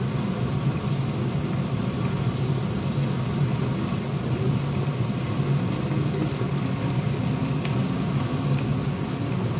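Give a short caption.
Mushrooms and ground meat sizzling steadily in frying pans over a constant low hum.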